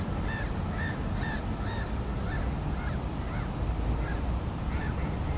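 Geese honking: a loose series of about a dozen short calls spread over several seconds, with a steady low rumble underneath.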